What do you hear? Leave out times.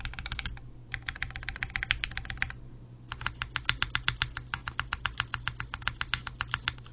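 FoxLab Leaf65 mechanical keyboard with an FR4 plate, lubed OP Black switches and CRP Tulip keycaps, keys pressed in rapid runs: several bursts of quick, evenly spaced clacks with short pauses between them. The last bursts are the loudest.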